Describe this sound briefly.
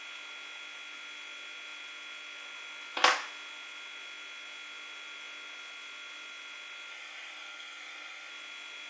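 A steady, faint electrical hum with several high whining tones.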